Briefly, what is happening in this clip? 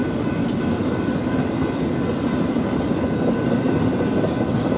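Double-stack intermodal freight train's loaded well cars rolling past: a steady rumble of steel wheels on the rails.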